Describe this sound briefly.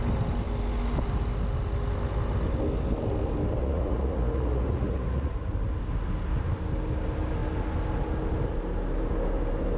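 A car driving through city streets: engine running with road rumble, its pitch rising and falling as it speeds up and slows, with other traffic around.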